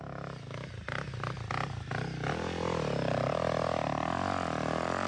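Honda CRF dirt bike's engine revving hard, its pitch rising and falling, as the rear wheel spins and digs into soft sand. The revving grows loud about two and a half seconds in.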